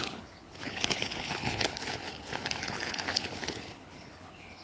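Plastic bag crinkling and rustling as it is handled, a dense run of small crackles for about three seconds that dies away near the end.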